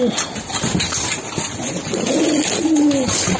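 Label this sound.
dog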